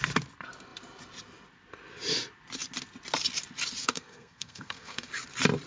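Handling noise from firework dummies and their cardboard and plastic packaging being picked up and moved: a scatter of small clicks, taps and rustles, with a short rustling hiss about two seconds in.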